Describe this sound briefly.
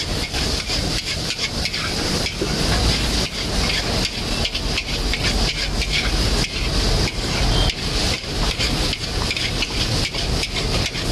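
Chow mein frying in a large wok, a steady sizzle under a metal spatula that scrapes and knocks against the pan in quick, irregular strokes as the noodles are tossed.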